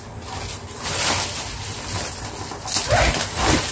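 Clear plastic wrapping on a new gaming chair rustling and crinkling under hands, with a sharp click about three seconds in. Two short vocal sounds follow near the end.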